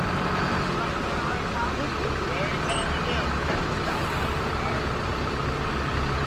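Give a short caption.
Engine of a truck-mounted lattice-boom crane running steadily.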